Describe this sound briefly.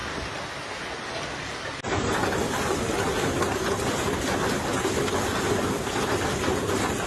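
Hail and heavy rain pelting down as a dense, steady noise.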